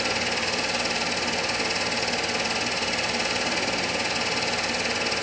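Film projector running, a steady mechanical whir with a fast, even flutter.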